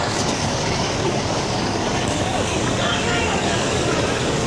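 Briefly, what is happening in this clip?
A crowd of people shouting and talking over one another.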